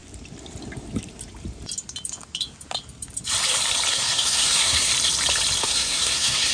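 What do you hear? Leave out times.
Chicken pieces frying in hot oil in a metal cauldron over a wood fire.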